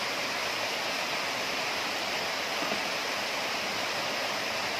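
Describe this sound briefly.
Small rocky jungle stream rushing and splashing steadily over stones in little cascades, with a couple of faint knocks.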